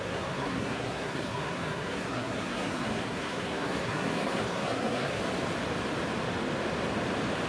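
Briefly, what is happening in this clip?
Steady wash of sea waves, an even rushing noise that swells and eases slightly in level.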